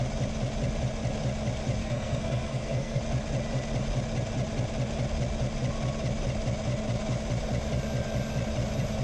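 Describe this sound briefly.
Radio-controlled off-road car running on sand, its motor and drivetrain making a steady mechanical hum, picked up by the camera mounted on the car.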